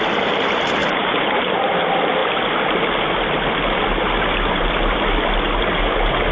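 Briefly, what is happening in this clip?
Partly frozen mountain stream, water rushing steadily over rocks and under the ice.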